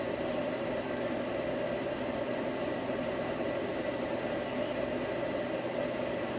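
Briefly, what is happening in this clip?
Hot air rework gun blowing steadily over a circuit board, a continuous airy rush with a faint steady whine, as flux-coated solder joints are reflowed.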